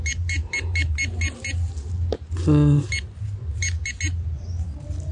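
Metal detector beeping in quick runs of short, high beeps, about five a second with short gaps, signalling a metal target under the coil. A low rumble runs underneath, and a brief voice sounds near the middle.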